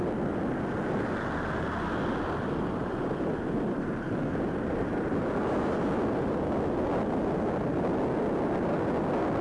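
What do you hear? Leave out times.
Wind buffeting the microphone of camera glasses worn by a cyclist riding along a street, a loud steady rush, with traffic noise mixed in.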